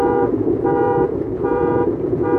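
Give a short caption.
Steady noise of hail and heavy rain falling on cars and pavement.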